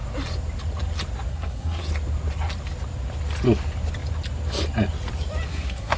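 Young macaque giving two short grunting calls, about two-thirds of the way through and again a second later, over small scattered clicks and a steady low rumble of wind on the microphone.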